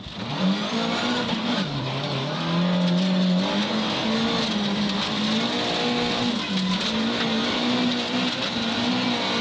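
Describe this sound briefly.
The 300-horsepower engine of a Volvo 940 rally car, heard from inside the cabin, revving hard and changing gear at racing speed on gravel roads. Its pitch climbs through each gear and drops at every shift.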